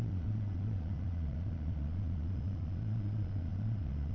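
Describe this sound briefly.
Steady cabin drone of a Fokker 100 on the ground, its rear-mounted Rolls-Royce Tay turbofans idling, heard from inside the passenger cabin: a deep, even hum with a faint steady whine above it.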